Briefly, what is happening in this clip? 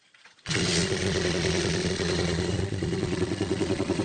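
A few faint clicks and knocks.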